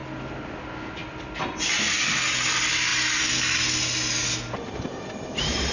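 Air-powered undercoating spray gun applying rubberised coating: one steady hiss lasting about three seconds, starting about one and a half seconds in and cutting off sharply.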